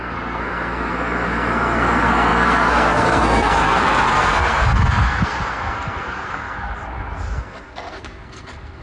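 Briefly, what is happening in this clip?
A Peugeot 508 plug-in hybrid driving past.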